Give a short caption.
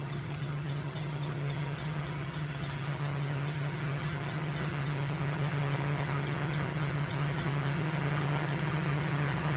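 Diesel freight locomotives approaching, their engine drone growing steadily louder.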